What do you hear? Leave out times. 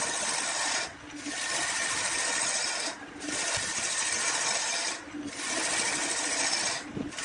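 Burt wood lathe spinning a large wooden cylinder while a hand-held turning tool cuts its surface: a steady scraping hiss over the lathe's running tone.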